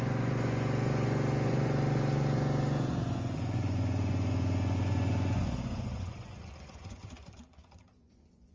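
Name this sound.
hydraulic breaker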